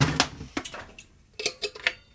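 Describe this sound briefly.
A string of light metallic clinks and knocks from small motorcycle front-wheel parts being handled.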